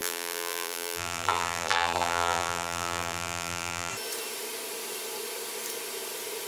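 TIG welding arc on stainless steel running with a steady hiss. About half a second in it gives way to the stainless workpiece being handled, with two knocks of metal on metal. The arc hiss resumes a little past the middle.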